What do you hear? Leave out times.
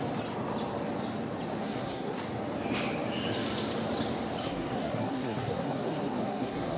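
Steady outdoor background hum, with scattered short bird chirps throughout.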